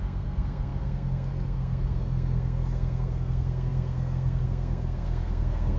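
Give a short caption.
Car engine running steadily in slow traffic, heard from inside the cabin as a low hum.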